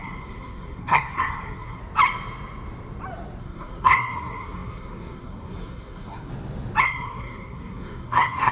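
Teacup poodle barking in about nine short, high-pitched yaps, singly and in quick pairs at irregular intervals.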